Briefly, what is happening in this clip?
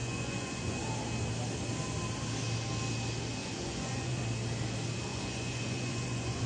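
Steady machinery din of a working print shop: a continuous mechanical rush with a low hum that swells and eases and a faint steady high whine.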